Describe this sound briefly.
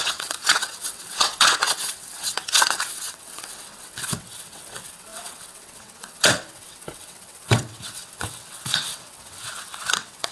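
A deck of Tarot de Marseille cards shuffled by hand.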